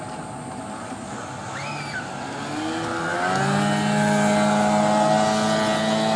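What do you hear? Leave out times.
Outboard motor of a small racing boat speeding past. Its engine note climbs and grows loud as it nears, holds steady.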